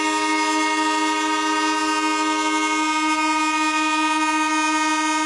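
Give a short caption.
Three restored railway vehicles sounding their train horns together in one long held chord.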